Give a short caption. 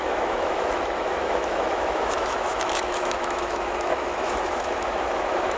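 Steady road noise of a vehicle driving on wet pavement, heard from inside the cab: tyre hiss over a low engine rumble.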